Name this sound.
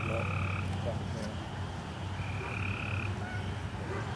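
animal calls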